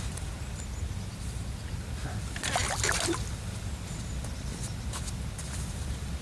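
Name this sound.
water splash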